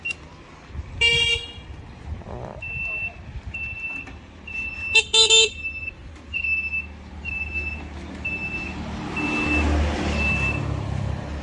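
An electric scooter's horn sounding in two short toots, with its turn-signal buzzer beeping at one steady pitch about every two-thirds of a second for several seconds. The scooter is being function-tested before shipping. A low rumble swells near the end.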